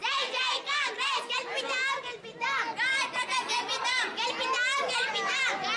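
A group of children shouting slogans together in high-pitched, overlapping voices, each phrase rising and falling in pitch and repeated over and over.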